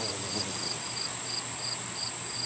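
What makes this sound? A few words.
bee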